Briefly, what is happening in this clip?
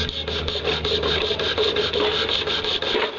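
Rolled-up 150-grit sandpaper rubbed in rapid back-and-forth strokes along the wooden barrel channel of a Marlin 925 .22 rifle stock, with a couple of brief pauses. The wood is being sanded away where it touches the barrel so that the barrel will free float.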